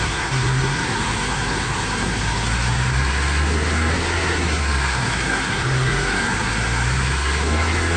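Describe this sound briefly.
GAZ-69 off-road vehicle's engine running.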